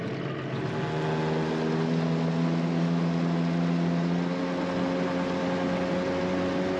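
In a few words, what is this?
outboard motor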